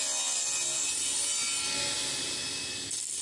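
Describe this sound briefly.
Table saw running steadily.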